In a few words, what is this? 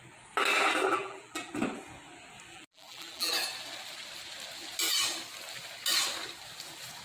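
stir-frying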